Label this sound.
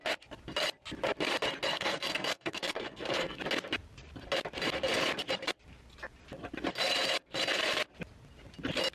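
hole saw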